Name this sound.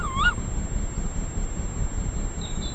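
owl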